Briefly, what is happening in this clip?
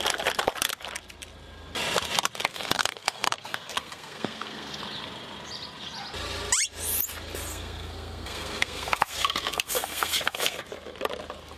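Plastic objects cracking and crunching under a slowly rolling car tyre, in several separate bursts of crackles and snaps.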